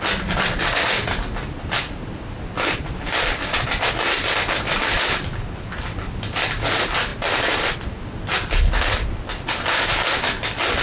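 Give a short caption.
5x5 plastic speed cube being turned quickly by hand, a faint, fast run of clicking and clacking from its layers, in bursts with short pauses between them.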